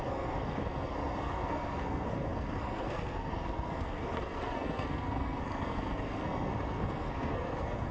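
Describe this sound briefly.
Off-road motorcycle engine running steadily while riding along a dirt trail, with heavy wind noise over the microphone.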